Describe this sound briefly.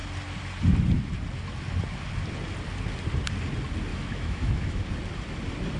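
Wind buffeting the microphone in gusty storm weather, a dense low rumble over a steady low hum.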